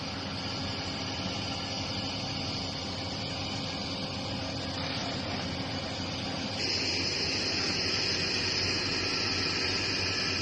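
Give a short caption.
Diesel engines and hydraulics of L&T-Komatsu crawler excavators running steadily as they work roller compactor attachments over an embankment slope.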